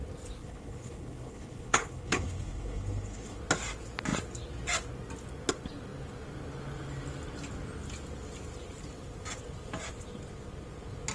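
Metal spoon stirring a thick curry of meat in a nonstick frying pan on low heat, with irregular clicks and scrapes of the spoon against the pan, most of them in the middle stretch and a few more near the end. A faint steady hum runs underneath.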